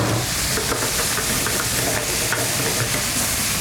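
Radicchio and chicory sizzling in hot olive oil in a frying pan, stirred with a spatula that scrapes and ticks against the pan.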